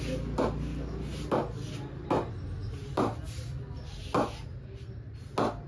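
A DSC cricket bat being ping-tested: six sharp wooden knocks on the willow blade, about a second apart, to judge the bat's ping.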